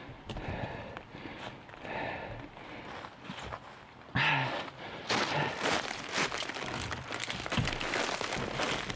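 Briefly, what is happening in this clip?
Footsteps running through dry fallen leaves, a fast run of crunching steps.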